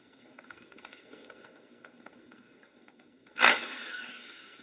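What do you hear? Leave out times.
Hand handling on a sump basin lid: light taps and faint scraping as debris is brushed off.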